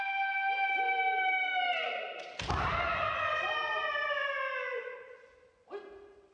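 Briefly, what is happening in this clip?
Kendo kiai.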